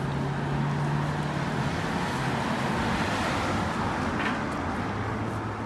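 A car passing along the street: its tyre and engine noise swells to a peak about three seconds in and fades away, over a steady low engine hum.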